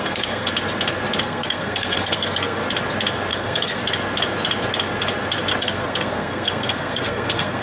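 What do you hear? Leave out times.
Hand crank of an electron microscope's sump winch being turned, giving a quick, irregular run of small metallic clicks as the cable supports are wound down. Underneath is a steady machine hum.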